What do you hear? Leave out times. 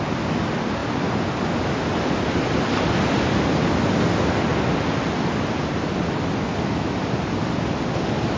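Ocean surf washing onto a beach.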